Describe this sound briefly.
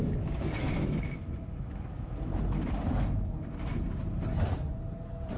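Hydraulic automated arm of a McNeilus ZR side-loader garbage truck reaching out, gripping a wheeled recycling cart and starting to lift it. A steady mechanical tone rises over the truck's running engine, with about eight sharp metal clanks from the arm's gripper and joints.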